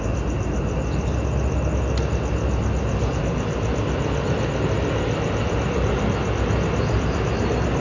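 Night ambience: a steady low hum of distant traffic, with insects chirping high in a fast, even pulse.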